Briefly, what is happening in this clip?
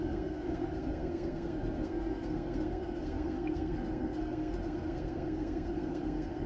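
Waste oil furnace burning at high heat, a continuous low rumble and hum from its burner, with a few faint ticks now and then.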